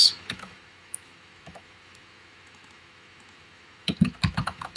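Computer keyboard typing: a few scattered keystrokes at the start, a quiet pause, then a quick run of keys about four seconds in as a word is typed.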